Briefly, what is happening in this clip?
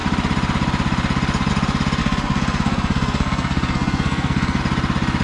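Portable band sawmill's gasoline engine running steadily while the blade cuts through a frozen red oak log.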